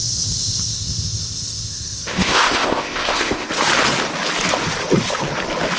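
Wind rumbling on the microphone under a steady high hiss. About one and a half seconds in it switches abruptly to a louder rush of water and wind noise with irregular splashy bursts.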